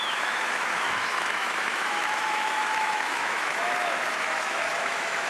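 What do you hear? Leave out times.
A large church congregation applauding steadily, with a few voices cheering and calling out over the clapping.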